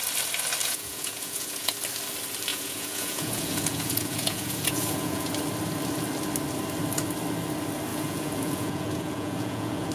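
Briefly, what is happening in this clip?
Egg-dipped kimbap slices frying in sesame oil in a frying pan: a sizzling, crackling hiss that grows louder as the pan fills.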